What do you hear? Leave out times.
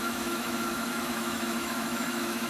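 Vitamix blender running steadily, blending a thick basil pesto, its motor holding one even pitch.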